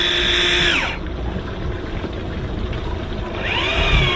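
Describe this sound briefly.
Electric fishing reel's motor whining in three bursts.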